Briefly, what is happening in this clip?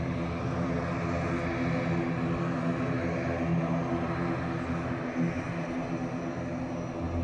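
Airplane's engines running with a steady drone made of several held pitches.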